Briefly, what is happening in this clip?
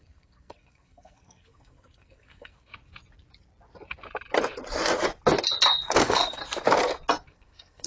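A television caught on a magnet-fishing rope being dragged up over the lake's edge.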